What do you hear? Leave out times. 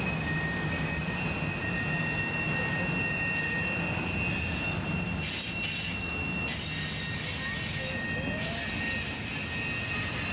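Double-stack intermodal freight train rolling past, its wheels squealing against the rail on a tight curve.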